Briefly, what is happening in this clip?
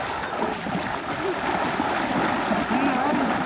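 Steady rush of moving water, an even hiss with no distinct splashes.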